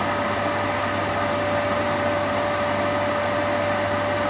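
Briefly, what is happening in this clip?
Vax Platinum Power Max carpet washer's suction motor running steadily: a constant rushing hiss with a steady whine.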